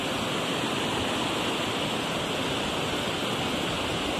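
Steady rushing of river water, an even hiss with no breaks, like water pouring over a weir.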